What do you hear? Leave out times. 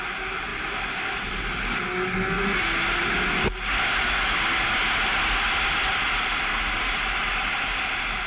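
BMW S1000RR's inline-four engine cruising steadily.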